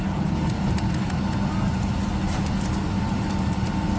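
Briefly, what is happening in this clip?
Boeing 757-200's Rolls-Royce RB211 turbofans at taxi idle, heard inside the cabin: a steady low drone with a constant whine above it.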